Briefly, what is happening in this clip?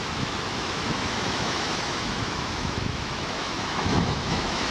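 Heavy storm waves breaking against a harbour breakwater: a loud, continuous rush of surf and spray, with wind buffeting the microphone.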